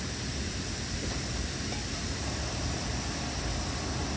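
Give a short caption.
Steady hiss, with a few faint clinks as clay pots are set down onto the metal rods of a kiln rack.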